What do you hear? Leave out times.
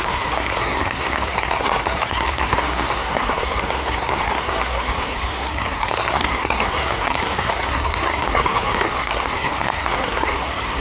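Heavy rain falling steadily, a dense patter of drops on an umbrella overhead and on the surrounding leaves.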